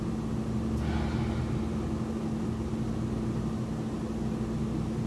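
Steady low electrical hum and hiss of room background, with a brief soft rush about half a second in.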